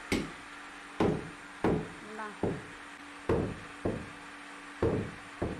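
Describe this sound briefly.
Heavy curved cleaver chopping goat meat and bone on a round wooden block.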